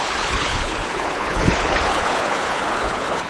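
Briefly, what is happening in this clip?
River water rushing over a shallow, stony riffle, with wind rumbling on the microphone.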